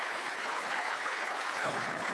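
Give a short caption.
Audience applauding steadily at length.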